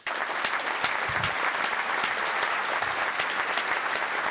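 Audience applauding: dense, steady clapping that starts a fraction of a second in.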